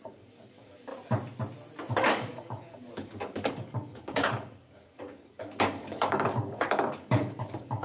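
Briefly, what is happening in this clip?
Foosball table in play: the ball is struck by the players' plastic figures and clacks against the table, with the rods knocking as they are spun and slid. About a dozen sharp knocks come at uneven intervals.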